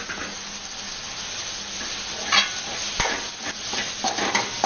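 Onion, tomato and ginger-garlic paste sizzling in oil in a metal kadai while a metal spoon stirs it, with a few sharp scrapes and clinks of the spoon against the pan in the second half.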